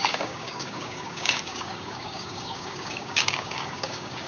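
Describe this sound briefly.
Ragdoll kittens playing with toys: steady faint hiss.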